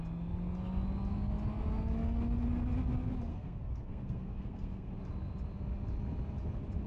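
Four-cylinder sport motorcycle engine accelerating, its pitch rising for about three and a half seconds, then dropping back and holding steady at cruising speed. Wind rumbles on the microphone throughout.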